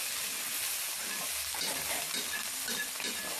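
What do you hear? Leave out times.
Food sizzling as it is stir-fried in hot fat in a pan.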